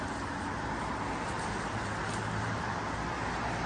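Steady road-traffic noise, a constant rumble and hiss that does not rise or fall.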